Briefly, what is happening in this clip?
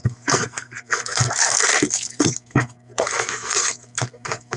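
A box of Panini Rookie Anthology hockey cards being opened and its card packs torn open and handled, in irregular bursts of tearing, crinkling and rustling with a few sharp clicks.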